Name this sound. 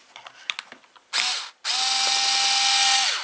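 cordless drill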